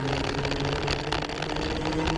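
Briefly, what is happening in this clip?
Racing kart engine heard from onboard at race pace.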